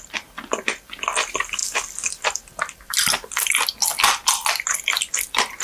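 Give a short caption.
Close-miked crunching and chewing of whole raw dotted gizzard shad sashimi, eaten with its bones in: dense, irregular crisp bites and chews.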